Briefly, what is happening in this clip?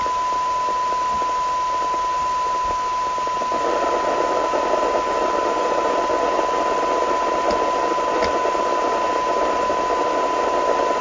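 President Walker CB radio receiver's audio output during a SINAD alignment: a steady 1 kHz test tone under hiss from a weak test signal.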